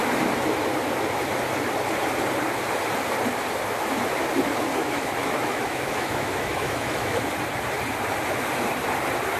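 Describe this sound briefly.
Shallow river rushing steadily over a stony bed in a riffle.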